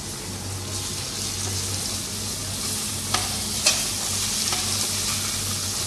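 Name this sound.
frying food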